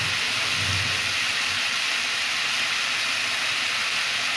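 Marinated chicken tikka drumsticks shallow-frying in about a tablespoon of oil in a nonstick frying pan on medium heat, sizzling with a steady hiss.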